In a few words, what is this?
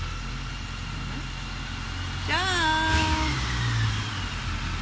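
motorcycle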